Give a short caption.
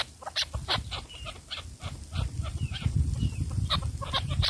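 Chukar partridges calling in rapid runs of short, sharp clucking notes.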